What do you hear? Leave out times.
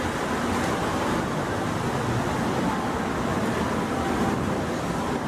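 Steady rushing noise of strong wind and sloshing swimming-pool water on an open ship deck in rough seas.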